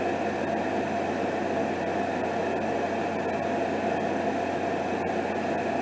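Steady room noise: an even hiss with a low hum, unchanging throughout, with no distinct handling sounds standing out.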